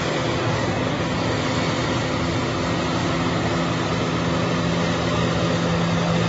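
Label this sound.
motor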